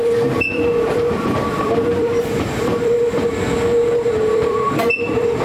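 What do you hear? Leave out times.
Electric commuter train of the Tobu Tojo Line running past, wheels clattering over the rail joints with a few brief high squeals.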